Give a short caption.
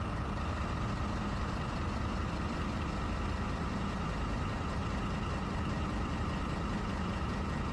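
MTU 20V4000 twenty-cylinder diesel prime mover of a CRRC SDA1 locomotive running at a steady speed, heard close up inside the engine compartment: a loud, even rumble with a few steady whining tones over it.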